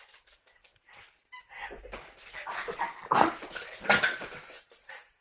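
Several Yorkshire terriers playing together, making a run of short, irregular dog play noises that are loudest in the middle of the stretch.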